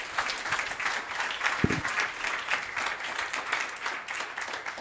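Audience applauding, a dense patter of many hands clapping that begins to die down near the end. A brief low thump about two seconds in.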